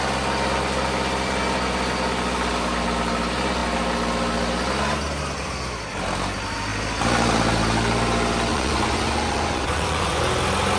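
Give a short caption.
Tractor diesel engine running steadily.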